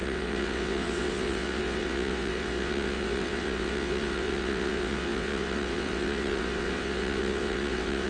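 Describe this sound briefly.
Steady electrical or mechanical hum, a low drone with a higher tone over an even hiss, with no other event.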